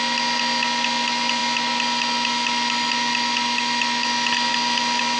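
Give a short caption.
Hitachi DK522C-10 5.25-inch SCSI hard drive (3600 rpm) under a seek benchmark.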